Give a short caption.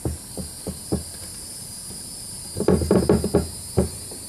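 Rubber intake manifold gaskets being pressed by hand into the manifold's grooves.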